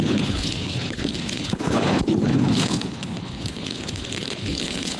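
Red flares and ground fountain fireworks burning: a steady crackling hiss with a few sharp pops, and a louder rushing swell about two seconds in.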